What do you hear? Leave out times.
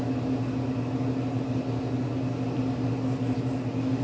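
Steady low machine hum, unchanging throughout, like a household appliance or fan running.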